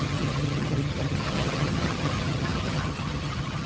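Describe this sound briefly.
Strong gusty wind buffeting the phone's microphone with a low rumble, over the steady rush of a jet airliner's engines as it comes in to land and touches down.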